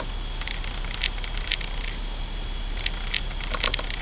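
Scattered soft clicks from a Macintosh PowerBook 5300cs as a folder is double-clicked open with its trackpad button, over a faint steady high whine.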